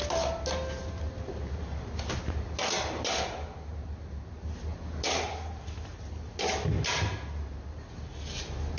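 Drywall taping knife scraping joint compound along a wall corner in several short swipes, spaced a second or two apart, as the finisher feathers the edge.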